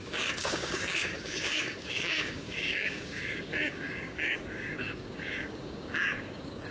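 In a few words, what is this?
duck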